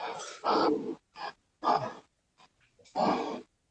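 A person breathing heavily, about five audible breaths, gasps and sighs, winded after an intense scene.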